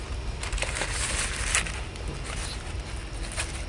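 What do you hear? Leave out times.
Tissue paper rustling and crinkling as a packaged disc case is handled and settled into a small cardboard box. After a brief dropout, a flat cardboard box is handled on the floor.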